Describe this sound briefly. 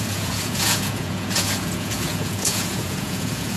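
Mantis shrimp frying in a pan, turned with a utensil.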